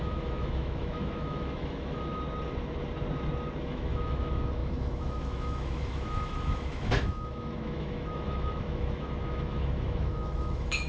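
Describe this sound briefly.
Vehicle backup alarm beeping steadily over a diesel engine running.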